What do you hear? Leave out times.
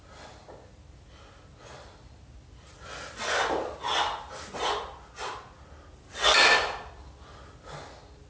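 A kettlebell lifter's hard breathing during double half-snatches.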